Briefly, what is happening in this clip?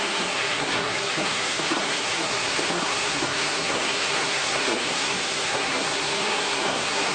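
Sawmill log-handling machinery running steadily: chain log conveyors and their drive motors give a dense mechanical clatter and hiss with a faint hum.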